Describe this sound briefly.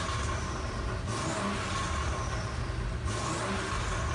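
BMW 435i's turbocharged 3.0-litre inline-six through an Armytrix valvetronic exhaust.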